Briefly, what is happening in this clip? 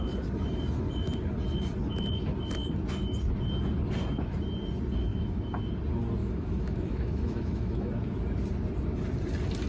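Sydney Trains Millennium train's door-closing warning.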